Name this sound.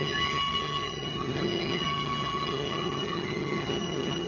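train wheels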